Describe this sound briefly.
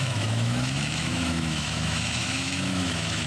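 Several demolition-derby car engines revving at once, their pitch rising and falling as the cars push and spin their wheels in the dirt.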